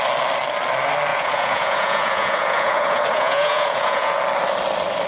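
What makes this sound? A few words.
model airplane engine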